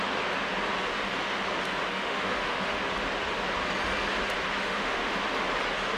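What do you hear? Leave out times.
Steady, even background hiss with a faint low hum. No other event stands out.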